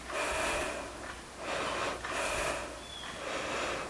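A woman breathing hard through exertion, with short, forceful breaths about every two seconds.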